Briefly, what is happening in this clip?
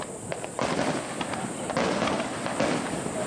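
Aerial firework shells bursting overhead in a dense run of crackling reports.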